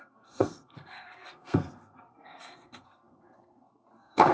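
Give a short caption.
A small ball hitting an over-the-door mini basketball hoop's backboard, rim and door, and bouncing on the floor: about six separate thumps and knocks.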